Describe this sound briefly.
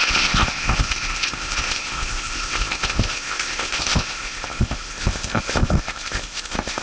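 Mountain bike riding down a rocky dirt singletrack: tyres crunching over loose stones and gravel, with irregular knocks and rattles from the bike as it goes over bumps.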